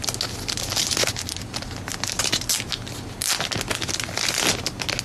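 Trading cards being handled and flipped through, with irregular crinkling and rustling; the loudest rustles come about three and four and a half seconds in.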